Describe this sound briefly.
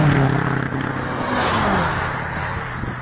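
A car passing close by at speed.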